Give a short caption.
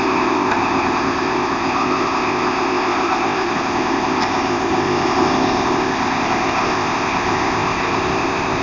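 Steady hum of a camera drone's motors and propellers, its pitch shifting slightly now and then.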